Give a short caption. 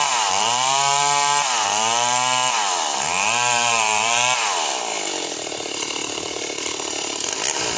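Stihl MS 381 two-stroke chainsaw at full throttle cutting through a kapok log, its pitch dipping briefly as the chain bites and recovering. Several quick revs down and up follow.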